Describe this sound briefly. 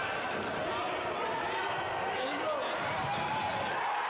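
Futsal game in a large indoor sports hall: players and spectators shouting over each other while the ball is kicked and bounces on the wooden court, with many short sharp sounds throughout.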